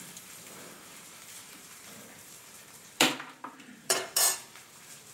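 Egg dosa sizzling quietly on a flat griddle (tawa), with three sharp metallic clinks of a utensil against the pan: one about two and a half seconds in, then two close together a second later.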